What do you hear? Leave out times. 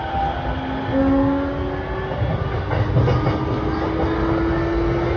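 JR East E233-7000 series electric train heard from inside motor car MoHa 232-7224. Over a steady rumble of wheels on rail, the traction motors whine in several thin tones that rise slowly in pitch as the train picks up speed.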